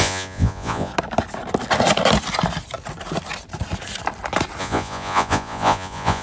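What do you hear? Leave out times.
A trading-card blaster box being torn open and its plastic-wrapped card packs handled and ripped.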